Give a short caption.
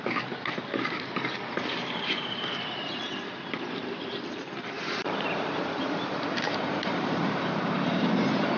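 Knife cutting a leek on a small wooden board.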